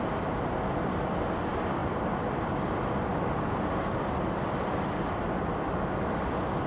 вулиця Гліба Успенського, Вінниця, Вінницька область, Україна - Alley12,7sound10Roshenplant
Ukraine / Vinnytsia / project Alley 12,7 / sound #10 / Roshen plant